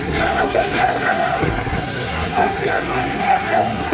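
Cars driving slowly past, a low engine and road rumble, with people talking close by.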